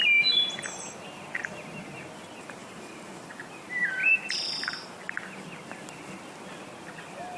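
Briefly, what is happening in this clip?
Birds chirping in three short bursts of whistled notes, over a faint steady background, with a few faint clicks between.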